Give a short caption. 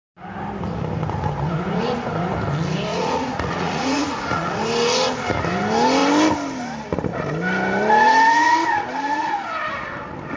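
Drift car engines revving hard, their pitch rising and falling again and again, with tyres squealing as the cars slide through the course.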